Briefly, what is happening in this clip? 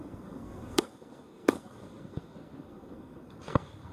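Aerial firework shells bursting: more than a dozen sharp bangs at uneven gaps, some in quick pairs, over a steady background murmur.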